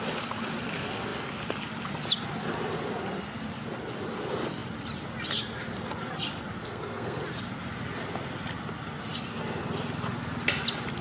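About a dozen short, sharp high-pitched animal calls, each a quick downward sweep, spaced a second or two apart over a steady low background hum.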